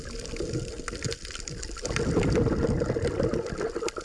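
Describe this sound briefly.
Water gurgling and sloshing around a camera held underwater, muffled.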